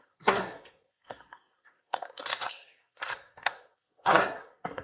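Trading-card boxes and their packaging being opened by hand: a series of about six short rustling, crinkling bursts, the loudest a little past four seconds in.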